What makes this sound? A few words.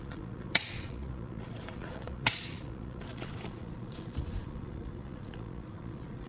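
wrapping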